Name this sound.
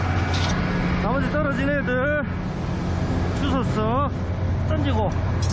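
truck engine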